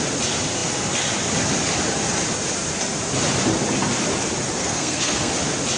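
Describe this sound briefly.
Large horizontal stator coil winding machine running, its winding former turning and drawing copper wire into coils: a steady rushing noise.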